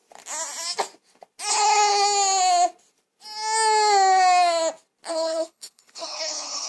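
A young child crying: a run of wailing cries broken by short breaths, the two longest in the middle each drawn out and sliding down in pitch.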